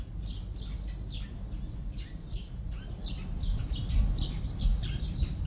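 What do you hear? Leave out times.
Small birds chirping: a steady scatter of short, high chirps, each dropping quickly in pitch, over a faint low rumble.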